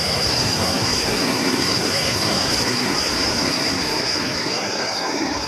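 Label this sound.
humidifier nozzles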